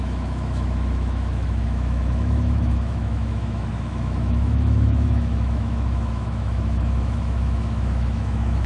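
Car engine running at low revs under load as one car tows another out of soft sand on a strap, the rumble swelling briefly twice, about two and a half and five seconds in.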